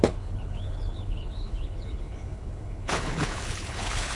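A single click, then faint high wavering chirps over a low steady hum. About three seconds in, a steady hiss begins.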